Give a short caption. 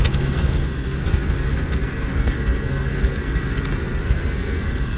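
Helicopter engine and rotor running steadily, heard from inside the cabin with a constant low hum, as the helicopter descends to land.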